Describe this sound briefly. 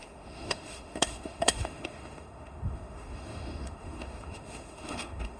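A kitchen knife slicing tomatoes and tapping on the upturned base of a cooking pot used as a chopping board.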